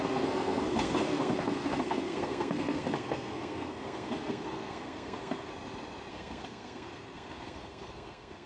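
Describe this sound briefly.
JNR 113 series electric train passing close by. Its motor whine rises slowly in pitch as it gathers speed, over a steady rumble and the clack of wheels over rail joints.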